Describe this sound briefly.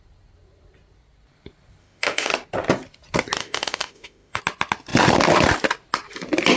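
Large plastic surprise egg being handled and pried open at its seam.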